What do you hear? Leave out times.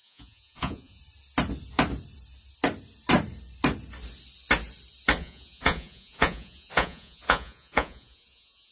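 Hammer nailing into a wooden board.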